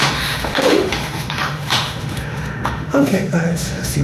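Crinkling of a clear plastic gift bag and a folded paper slip being handled, drawn out and unfolded: a string of short, sharp crackles.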